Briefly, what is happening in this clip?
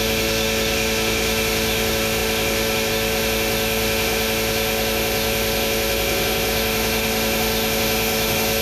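A steady mechanical hum, likely an air compressor running without a break, over a constant hiss of air from a gravity-feed spray gun spraying single-stage paint.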